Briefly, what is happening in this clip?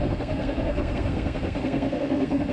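Steady noise heard in the cab of the Talyllyn Railway's narrow-gauge steam locomotive No.3 'Sir Haydn', an even, unbroken sound with two constant low tones and no pauses.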